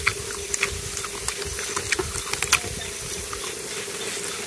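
Small irregular clicks, smacks and ticks of eating by hand, chewing chicken and handling rice on a plate, over a faint steady hum.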